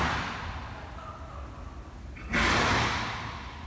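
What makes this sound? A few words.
breathing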